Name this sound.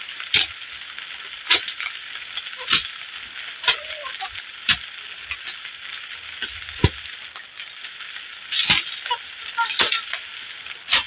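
hoe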